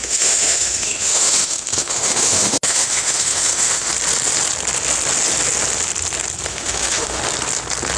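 Clear plastic wrapping around a bundle of packed shirts crinkling and rustling steadily as it is picked up and handled.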